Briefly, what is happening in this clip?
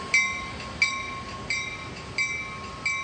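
Metra commuter train arriving at the station.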